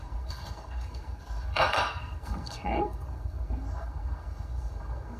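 A glass seasoning shaker with a metal cap clinking against the countertop: one sharp clink with a brief ring about one and a half seconds in, followed by a smaller knock about a second later and faint light ticks.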